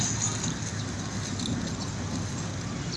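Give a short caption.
Steady low rumbling background noise, with a few faint high ticks.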